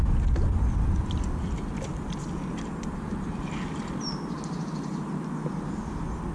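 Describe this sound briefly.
Outdoor riverbank ambience.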